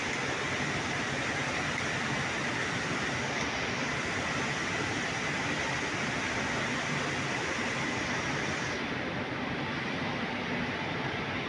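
Steady din of sugar factory process machinery, an even rushing noise with a faint high whine held throughout.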